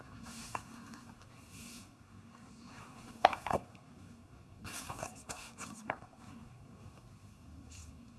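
Paper rustling as a paperback textbook is opened and its pages handled and turned, with a few sharp taps, the loudest about three and a half seconds in.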